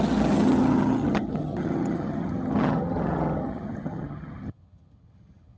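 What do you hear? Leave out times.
Ford Mustang engine running with a steady low rumble as the car rolls.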